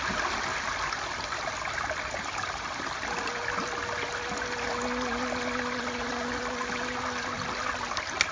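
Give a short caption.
Steady rush of flowing water, like a small stream.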